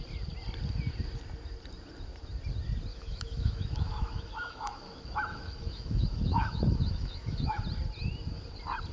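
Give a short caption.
Wind buffeting the microphone in uneven gusts.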